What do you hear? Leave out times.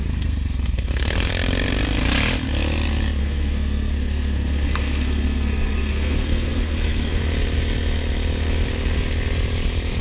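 ATV engine running steadily as the four-wheeler rides along a rough dirt trail, with a heavy low rumble.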